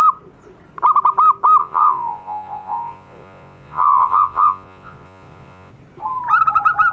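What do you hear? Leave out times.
Several zebra doves (perkutut) cooing in a chorus: phrases of rapid, staccato notes repeated with short pauses, some overlapping, with two longer fast runs of notes.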